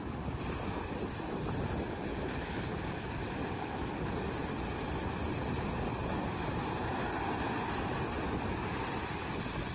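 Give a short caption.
Atlantic surf breaking and washing up a sandy beach in rough water ahead of a storm, with wind buffeting the microphone.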